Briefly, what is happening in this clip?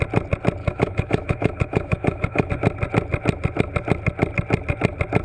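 A motor running steadily, heard through water, with a fast, even pulse that does not change.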